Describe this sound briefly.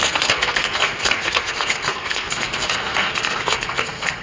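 Audience applauding in a large gymnasium.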